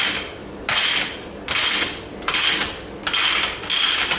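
Ratchet wrench clicking through repeated back-strokes as it turns a special tool on the dirt bike's suspension, a burst of ratcheting a little more than once a second.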